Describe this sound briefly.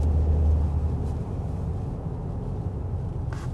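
Car cabin noise while driving.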